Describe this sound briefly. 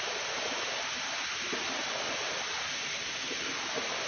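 Steady rush of running water from the Coliban River flowing over rocks below the single-drop Trentham Falls.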